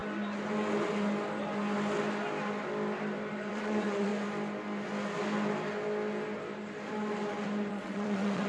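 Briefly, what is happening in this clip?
Wood shavings machinery and an inclined belt conveyor running, with a loud steady machine drone, a constant hum and a hiss from shavings pouring into a metal hopper.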